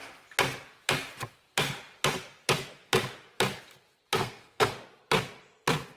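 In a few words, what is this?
knife chopping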